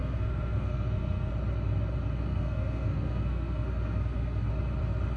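John Deere 9760 combine running steadily, its diesel engine giving a low, even drone.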